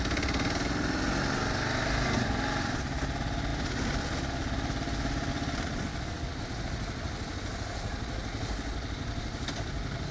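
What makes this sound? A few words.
motorcycle engine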